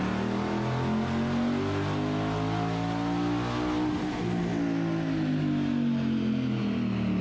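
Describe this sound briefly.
Twin-turbocharged 5.0 Coyote V8 of a Mustang GT running a full-throttle pull on a chassis dyno.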